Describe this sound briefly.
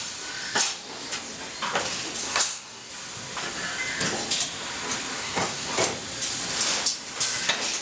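Sencorp thermoformer running.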